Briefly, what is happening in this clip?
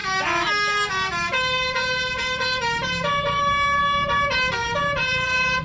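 A coach's basuri telolet horn playing a tune as a string of held notes that step from pitch to pitch, over the bus's engine running.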